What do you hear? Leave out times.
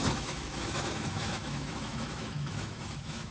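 Tissue paper and paper wrapping rustling and crinkling as a tissue-wrapped bundle of folded sweaters is lifted and wrapped.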